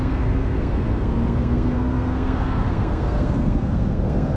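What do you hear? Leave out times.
Car driving on city roads: a steady low rumble of engine, tyres and wind.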